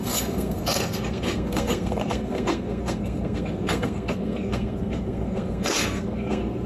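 A person eating hot food: faint chewing and mouth noises with scattered small clicks over a steady low hum, and one louder sharp sound about five and a half seconds in.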